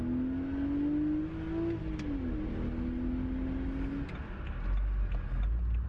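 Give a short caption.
BMW N52 3.0-litre straight-six, heard from inside the cabin, revved hard through the gears: the engine note climbs and drops back at each upshift, in two pulls with a stretch of low road rumble between them.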